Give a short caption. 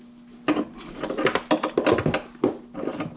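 Metal tools clicking and knocking as a socket on a swivel is fitted to a 10 mm bolt.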